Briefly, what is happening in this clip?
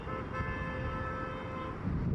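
Boeing 757 touching down and rolling out: a low rumble, mixed with wind on the microphone.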